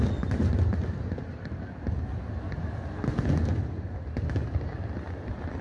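Many aerial firework shells bursting in quick succession: a dense, continuous low rumble of bangs with sharp crackles throughout.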